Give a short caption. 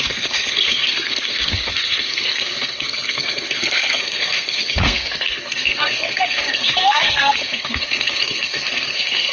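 Outdoor ambience: a steady rushing hiss like running water, with faint voices and scattered small clicks.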